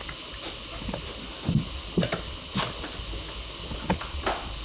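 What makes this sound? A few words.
engine parts handling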